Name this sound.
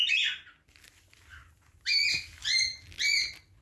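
parrot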